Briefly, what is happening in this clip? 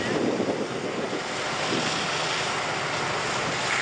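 Fire engine and truck engines running amid steady traffic noise.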